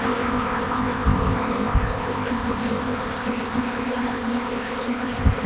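A large swarm of honeybees buzzing steadily in flight, a dense drone of many bees at once.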